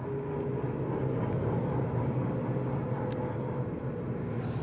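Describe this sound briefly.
Car driving, heard from inside the cabin: a steady engine hum with road and tyre noise, the engine note drifting a little up and down in pitch.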